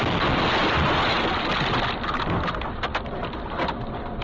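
Car crash heard from inside the car as it leaves the snowy road: a sudden loud rush of crunching noise, which eases after about two seconds into a run of knocks and scraping.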